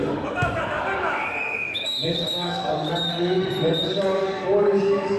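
Referee's whistle: one long, high blast with a wavering start, from about two seconds in to past four seconds, stopping the wrestling bout. Voices call out in a large hall throughout, with a couple of dull thuds on the mat in the first second.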